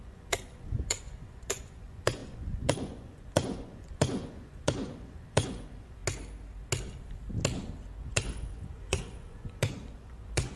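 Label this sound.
hammer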